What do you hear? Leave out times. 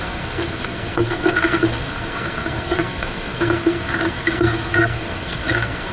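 Small birds pecking at sunflower seeds and hopping on a wooden platform feeder: irregular taps and knocks on the boards, often in quick clusters, each with a short hollow ring in the wood.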